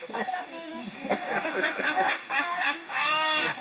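A man's laughter and loud talk over the steady hiss of heavy rain. About three seconds in comes one loud, drawn-out call.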